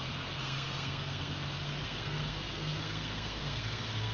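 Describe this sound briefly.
Kia Ray's naturally aspirated 1.0-litre three-cylinder petrol engine on a chassis dyno during a stock baseline pull, revving up under full load from about 2,000 to over 5,000 rpm, with a high whine that climbs as speed builds.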